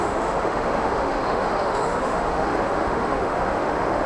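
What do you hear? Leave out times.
Shallow mountain river running over stones, a steady rush of water.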